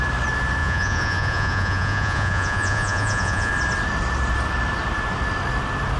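Outdoor ambience: a steady low rumble and hiss, with a thin steady high tone that stops near the end and a quick run of high chirps about two and a half seconds in.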